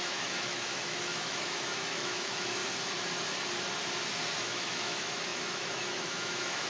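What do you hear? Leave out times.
Steady drone of running machinery with a constant hum on top, unchanging throughout, like the continuous noise of equipment running among large process pipes and tanks.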